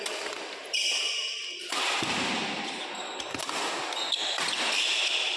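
Badminton doubles rally: sharp racket strikes on the shuttlecock several times, with court shoes squeaking on the court surface between them.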